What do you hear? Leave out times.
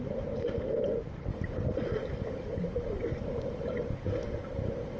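Underwater sound picked up by a camera held below the surface: a muffled, steady rush that swells and fades.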